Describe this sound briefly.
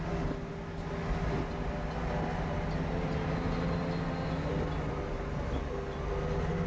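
Car engine running under way with steady tyre and road noise, heard from inside the cabin. The engine note holds steady.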